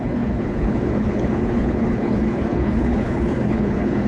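Steady low machine hum with a faint hiss, unchanging throughout: room tone.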